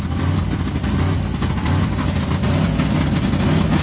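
Vehicle engine running steadily at low revs during a mud recovery.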